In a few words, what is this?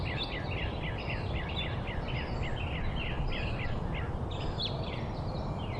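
birds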